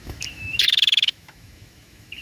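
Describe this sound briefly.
A caged female prenjak calling without pause.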